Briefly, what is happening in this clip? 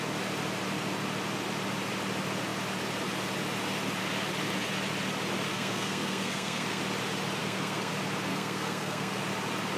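Steady rushing noise of rain and floodwater running over the road.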